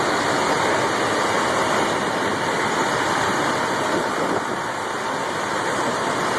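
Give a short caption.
Steady rushing noise of idling tow trucks.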